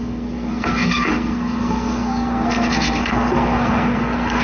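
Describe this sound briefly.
Knife cutting raw beef steak into cubes on a bamboo cutting board: short scrapes and knocks of the blade against the board at irregular intervals, over a steady low hum.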